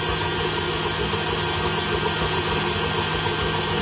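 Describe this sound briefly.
Electric mixer running steadily at high speed, its beaters whipping egg whites into a meringue as sugar is added.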